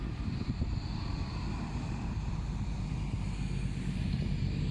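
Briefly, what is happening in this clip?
Heavy diesel trucks driving past close by. First a tri-axle dump truck.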